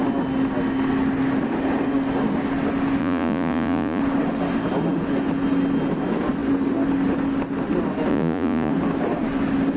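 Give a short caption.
Inside a passenger car of an electric train running at a steady speed: constant running noise with a steady low hum on top.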